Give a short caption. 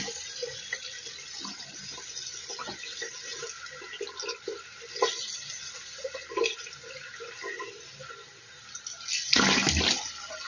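Tap water running steadily into a sink while a person splashes it onto their face to rinse off a face mask, with several louder splashes at irregular intervals.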